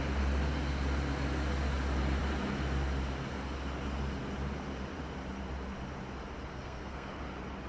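Koleje Śląskie 27WE (Pesa Elf 2) electric multiple unit running in toward the platform, slowing. It gives a steady low rumble and rolling noise that slowly gets quieter.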